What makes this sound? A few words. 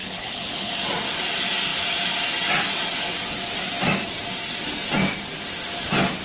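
steam train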